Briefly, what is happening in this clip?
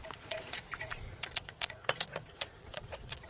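Scattered light clicks and clinks of jumper cables and their metal clamps being handled and pulled through an engine bay.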